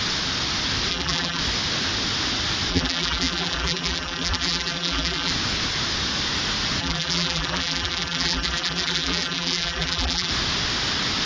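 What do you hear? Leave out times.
Steady, loud rush of river water spilling over a concrete weir and down its sloping apron, with a few brief low bumps on top.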